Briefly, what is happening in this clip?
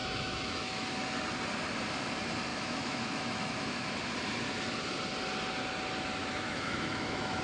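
Shunde Huawei W-4L electric centrifugal air blower running loud, with rushing air and a motor whine.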